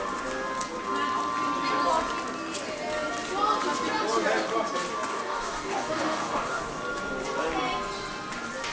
Český Krumlov, Tschechische Republik, Latrán